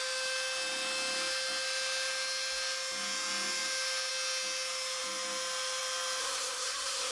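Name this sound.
rotary tool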